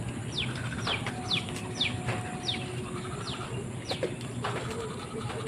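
A bird calling: a series of about seven short, high notes, each sliding quickly downward, roughly one every half second.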